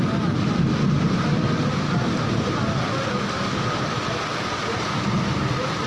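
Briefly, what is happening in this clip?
Heavy downpour.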